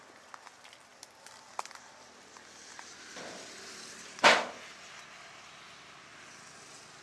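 A hand-forged cleaver chopping through a plastic water bottle in a sharpness test: one sharp, loud crack about four and a half seconds in, after a few light ticks and taps.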